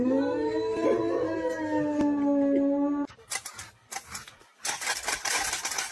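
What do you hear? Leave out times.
A dog howling.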